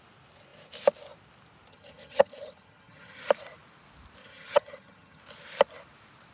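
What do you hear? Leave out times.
Red onion being sliced with a kitchen knife on a thick round wooden chopping board.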